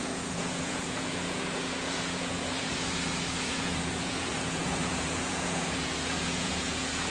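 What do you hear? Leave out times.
Self-service car wash high-pressure wand spraying water onto a car, a steady hiss over the steady hum of the wash pump.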